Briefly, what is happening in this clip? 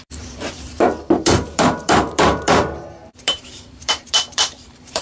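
Several bursts of rapid sharp knocks on wood.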